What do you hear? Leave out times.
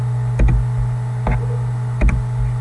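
Computer mouse and keyboard clicks, irregularly spaced with some in quick pairs, over a steady low electrical hum.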